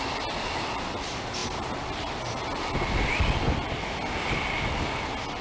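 Freight train wagons rolling past at speed, a steady loud rush and rumble of wheels on rail, with a thin high wheel squeal from about three seconds in.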